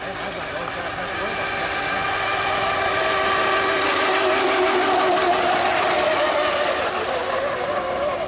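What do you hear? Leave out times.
Electric 1/10-scale RC racing boats running at full speed, their motors giving a high whine whose pitch wavers.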